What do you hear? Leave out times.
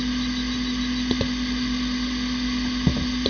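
Hitachi Ultrastar 15K300 15,000 rpm SAS hard drive spinning with a steady spindle whine, its heads ticking now and then while it initialises and idles.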